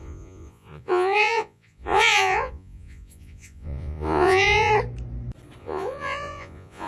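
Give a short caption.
A cat meowing over and over.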